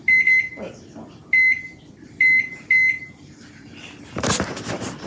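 Microwave oven keypad beeping as the buttons are pressed to enter a cooking time: five short, high single beeps in the first three seconds. About four and a half seconds in comes a sharp knock followed by about a second of rustling noise.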